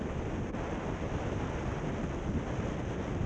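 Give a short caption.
Freefall airflow rushing over a skydiving camera's microphone: a loud, steady wind rush with no letup.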